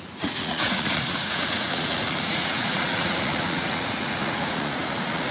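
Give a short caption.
Ocean surf washing up a sandy beach around rocks, a steady rush of water.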